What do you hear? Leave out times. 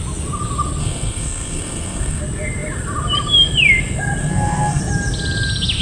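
Birds chirping and singing over a steady background hiss.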